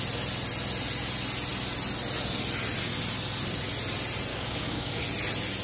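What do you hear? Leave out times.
Carpet-cleaning extraction wand working over carpet: a steady rushing hiss of suction and water spray, with a low steady hum underneath.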